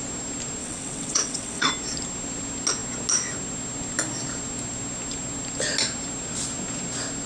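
About six short, sharp clicks and taps spread over several seconds as a toddler is spoon-fed at a table, over a steady faint hum.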